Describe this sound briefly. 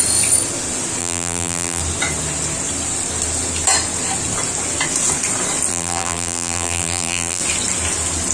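Unniyappam batter balls deep-frying in hot oil in a multi-cavity unniyappam pan, a steady sizzle throughout. Occasional clinks of a metal spoon and wooden stick against the pan as the balls are turned.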